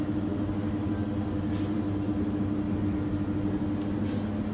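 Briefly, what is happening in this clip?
Steady machine hum with several held low tones, from the refrigeration and air-handling equipment that keeps an ice room at about minus 15 degrees.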